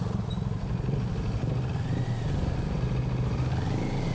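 CFMoto 400NK parallel-twin motorcycle engine running steadily at low revs while the bike is being parked, still on its stock exhaust.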